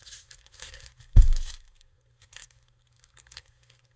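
Plastic cellophane wrapper of a trading-card cello pack being torn open and crinkled by hand, in short crackly bursts over the first two seconds, with a dull thump about one and a half seconds in; a few faint crackles follow.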